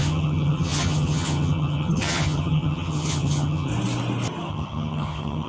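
Steady low hum with a few knocks and rustles; the hum cuts off suddenly about three-quarters of the way through.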